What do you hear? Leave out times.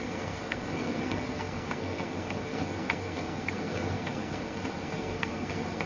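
Small coffee-cup gamma Stirling engine running on hot water.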